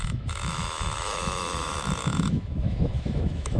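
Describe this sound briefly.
A large conventional fishing reel's drag buzzing as a hooked white sturgeon pulls line off it on a run.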